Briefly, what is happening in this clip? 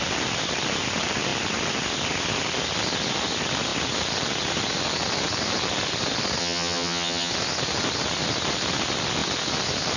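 Steady, even hiss like static, with no distinct knocks, calls or other events standing out.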